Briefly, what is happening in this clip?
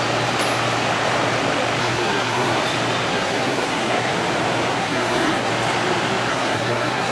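A metal bell rung rapidly.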